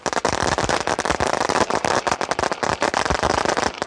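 A 10,000-cracker string of firecrackers (a ladi) going off, its crackers bursting one after another in a dense, unbroken run of sharp bangs, many a second.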